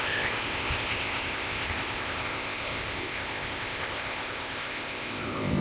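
Pond fountains spraying, a steady rushing splash of water jets falling back onto the pond surface.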